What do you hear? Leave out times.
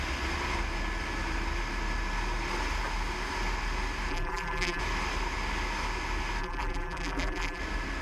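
Airbus AS350 B3e helicopter in flight, its rotor and Arriel 2D turboshaft running steadily, with a deep rumble under a thin high whine held on one pitch.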